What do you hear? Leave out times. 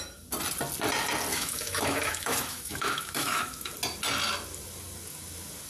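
Peanuts, chana dal and urad dal frying in hot oil in an aluminium kadai, stirred with a perforated steel ladle that scrapes and knocks against the pan in a quick run of strokes.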